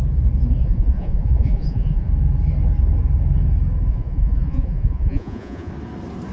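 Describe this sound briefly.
Airport apron passenger bus driving, heard from inside the cabin: a loud, steady low rumble from the engine and tyres, with small rattles and passengers' indistinct chatter.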